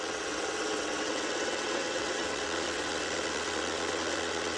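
Lion JS-1004 household sewing machine's motor running steadily while winding a bobbin, its handwheel clutch released so the needle stays still and only the bobbin winder turns.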